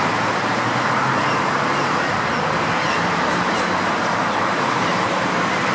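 Steady outdoor background noise with a low hum that comes and goes, and a couple of faint high ticks a little past halfway.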